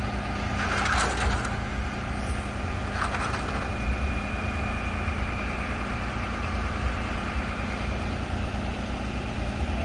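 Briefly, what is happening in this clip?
Heavy truck engine idling steadily with a low hum.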